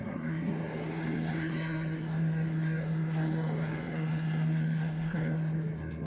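A vehicle engine idling with a steady low hum, a little louder through the middle.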